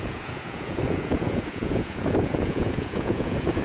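Strong wind buffeting the microphone in uneven gusts, with surf breaking on a rocky shore underneath.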